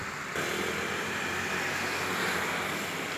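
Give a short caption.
Street traffic.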